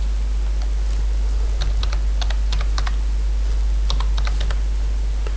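Typing on a computer keyboard: a few scattered key presses, then two quick runs of keystrokes about two and four seconds in, over a low steady hum.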